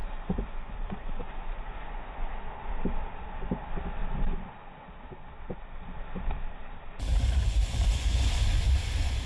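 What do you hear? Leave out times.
Whitewater rapids rushing around an inflatable raft, with short sharp splashes and knocks of water and paddles against the boat.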